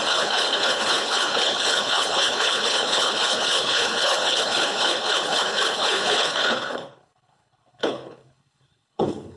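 Electric mixer grinder running with its steel jar, grinding soaked dates, jaggery and water to a paste; the motor stops about six and a half seconds in. Two short knocks follow as the steel jar is handled on the base.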